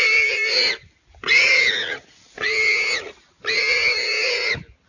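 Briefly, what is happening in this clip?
A prey animal screaming in distress as African wild dogs attack it.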